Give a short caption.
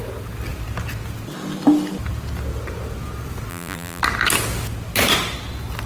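Slime being squeezed and pressed by hand: soft, sticky squishing and crinkling.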